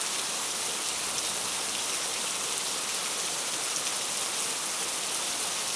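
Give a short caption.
Steady rain: an even, continuous hiss with the fine patter of individual drops.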